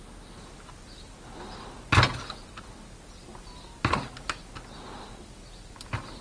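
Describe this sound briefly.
Hand tools and small metal parts clicking and knocking against the opened motor housing of a handheld electric circular saw and the workbench during repair: a few separate sharp knocks.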